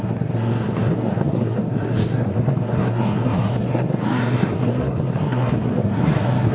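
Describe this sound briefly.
Motorcycle engine running steadily while riding, with wind noise rushing over the microphone.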